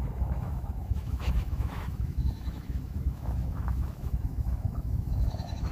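Goats bleating faintly over a steady low rumble.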